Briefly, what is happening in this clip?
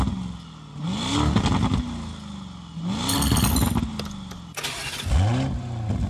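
Lamborghini Urus twin-turbo V8 on its stock exhaust in Corsa mode, revved in a series of quick throttle blips with sharp crackles between them.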